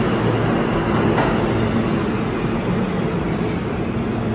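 An R160B New York City subway train pulling out of an underground station, its last cars passing with steady wheel-on-rail and motor noise that fades slightly as it leaves. There is a single sharp click about one and a half seconds in.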